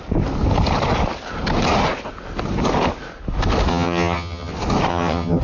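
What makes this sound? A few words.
skis on snow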